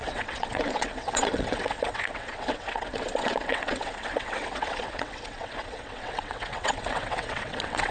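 Mountain bike clattering and rattling over a stony dirt trail, with irregular sharp knocks and clicks from the bike, over a steady low rumble of wind on the microphone.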